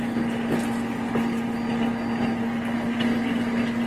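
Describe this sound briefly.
Crab-fishing boat's engine running steadily, a constant hum with no change in pace.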